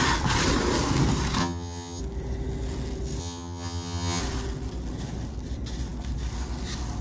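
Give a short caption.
Hands rubbing and pressing a grit-coated pistol grip.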